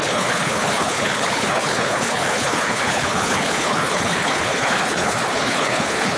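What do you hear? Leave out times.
River rapids: whitewater rushing over rocks in a steady, loud rush.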